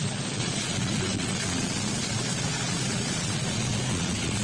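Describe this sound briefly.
Heavy rain pouring down steadily, a dense even hiss of a downpour on the ground, water and buildings.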